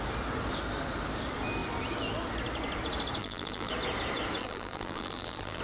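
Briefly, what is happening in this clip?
Outdoor ambience.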